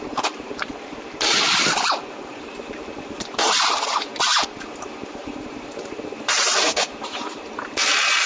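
Pneumatic impact wrench run in five short bursts, the last and longest just over a second, loosening the subframe mounting bolts.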